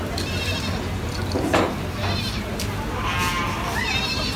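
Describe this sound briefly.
Beni Guil sheep bleating, several wavering bleats from different animals over a steady low hum.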